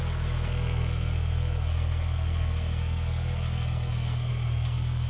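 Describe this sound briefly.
Mahindra eMax 20S HST compact tractor's three-cylinder diesel engine running steadily as the tractor drives off.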